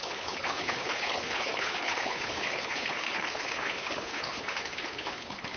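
Audience applauding, many hands clapping. It builds up quickly at the start and eases off slightly near the end.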